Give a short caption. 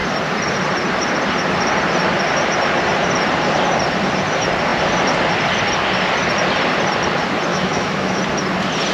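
Steady rain falling, with insects chirping in a continuous, fast, high-pitched pulse over it.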